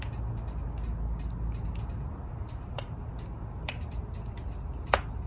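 Small clicks and ticks of a tool cutting and picking at a jar's plastic safety seal, with three sharper clicks in the second half, over a steady low hum.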